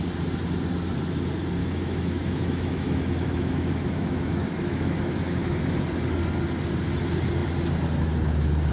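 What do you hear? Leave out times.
Kubota DC-105X rice combine harvester working in the crop: its diesel engine and threshing machinery run with a steady, loud drone.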